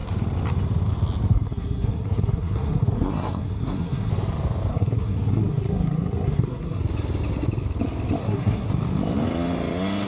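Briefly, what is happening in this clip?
Enduro motorcycle engine revving up and down again and again, its pitch rising and falling as the bike is ridden slowly over rough forest ground.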